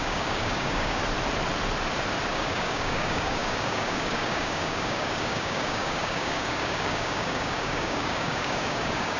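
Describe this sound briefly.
Water pouring over a stepped concrete dam spillway: a steady, even rush of falling water.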